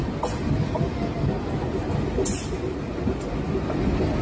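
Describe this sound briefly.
Train running on rails with a steady rumble and scattered sharp wheel clicks, growing louder as an Indian Railways WAP-4 electric locomotive closes in on the adjacent track.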